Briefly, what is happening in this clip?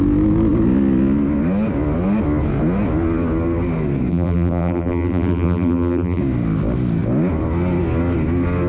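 Motocross dirt bike engine revving up and falling back again and again as the throttle is worked around the track, the pitch climbing and dropping many times.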